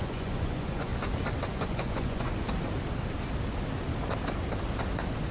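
A bird pecking at feed: about a dozen light, irregular taps and ticks, with a few faint, short high peeps over a steady low background rumble.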